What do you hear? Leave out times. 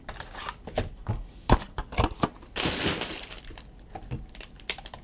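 Trading card packs being torn open and their wrappers crinkled, with irregular sharp clicks and rustles as the cards are handled.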